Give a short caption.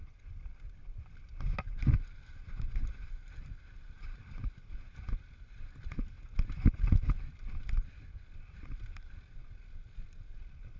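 Mountain bike riding fast down a dirt trail: a continuous rumble of tyres and wind noise, broken by frequent irregular knocks and rattles as the bike hits bumps.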